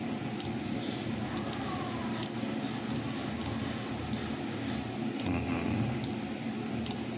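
Steady low hum of room and computer-fan noise, with faint sharp ticks about once a second.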